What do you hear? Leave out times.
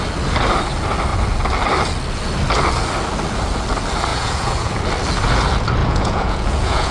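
Commencal Supreme DH29 downhill mountain bike being ridden fast down a trail: rushing wind on the microphone and rumbling tyres, with sharp rattling knocks from the bike over bumps.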